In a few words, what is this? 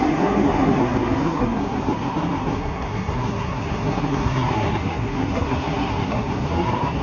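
train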